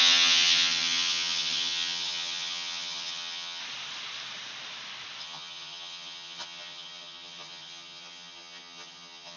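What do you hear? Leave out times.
Dog crunching dry kibble, heard as scattered sharp clicks, while a vehicle passes on a wet road.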